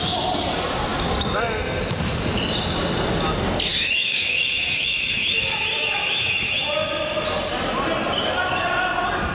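A basketball bouncing on a hardwood gym floor amid players' voices, echoing in a large hall. A run of high sneaker squeaks on the court comes about three and a half seconds in.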